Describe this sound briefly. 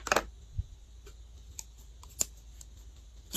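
Small plastic containers being handled and twisted open: scattered sharp plastic clicks and taps.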